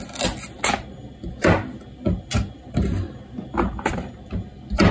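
Kitchen knife chopping boiled bamboo shoots on a cutting board: a run of sharp, uneven knocks about two a second.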